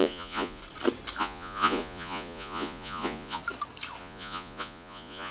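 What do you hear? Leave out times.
Ice cubes being bitten and chewed close to the microphone: a rapid, dense run of crunches throughout.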